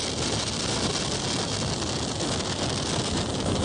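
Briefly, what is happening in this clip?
Steady wind buffeting on the microphone over the running noise of a motorboat under way, heard from aboard the moving boat.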